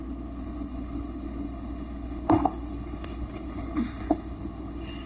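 Plastic blender jar handled against a countertop: one sharp knock about two seconds in, then a few light clicks. A faint steady hum runs underneath.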